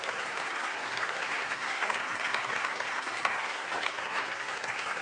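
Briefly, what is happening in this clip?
Dense, steady applause from a crowd, many hands clapping at once.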